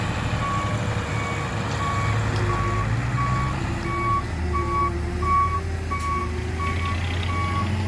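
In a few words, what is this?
dump truck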